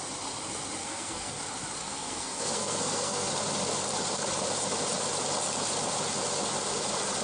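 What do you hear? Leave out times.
A steady mechanical hum throughout.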